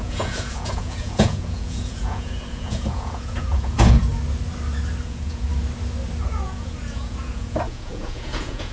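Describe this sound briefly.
Acura TSX's four-cylinder engine being started for the first time after a head gasket replacement and top-end rebuild.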